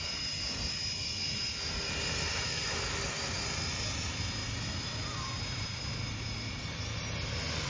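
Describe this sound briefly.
Electric coaxial radio-controlled helicopter, a brushless motor driving two contra-rotating wooden rotors at about 1700 rpm, flying with a steady rotor whir and motor whine.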